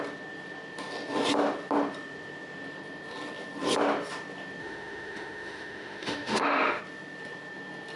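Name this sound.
kitchen knife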